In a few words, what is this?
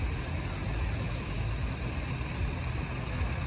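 tractor engine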